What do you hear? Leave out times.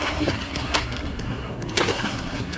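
Boat motor running steadily at trolling speed, with water swishing and splashing along the hull.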